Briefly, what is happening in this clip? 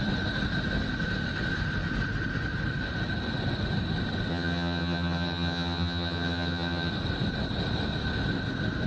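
Steady, eerie space-ambience drone presented as the sound of the planet Neptune: a low rumble and rushing noise with two high, steady whining tones held through it.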